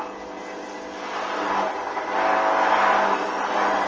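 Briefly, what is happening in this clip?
Hoover front-loading washing machine.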